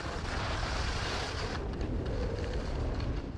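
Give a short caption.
Wind buffeting the microphone.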